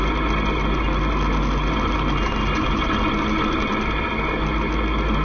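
Kawasaki ER-6f motorcycle's parallel-twin engine running at a steady cruising speed, its pitch holding level, over a low rumble.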